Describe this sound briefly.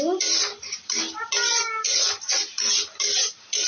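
A long-handled steel spatula stirring and scraping a thick frying masala around a steel kadai. The scrapes and clinks of metal on metal come in quick repeated strokes, with the pan ringing.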